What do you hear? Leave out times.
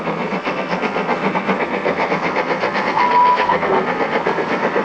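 LMS Jubilee class three-cylinder 4-6-0 steam locomotive "Bahamas" working a train away, its exhaust beating steadily.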